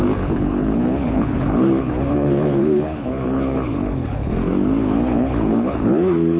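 Motocross bike's four-stroke engine heard close up on the bike, revving up and down as the rider accelerates, shifts and rolls off through the turns. The pitch climbs and falls again and again, with a sharp rise near the end.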